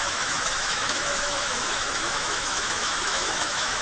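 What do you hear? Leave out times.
Steady rain falling, an even hiss.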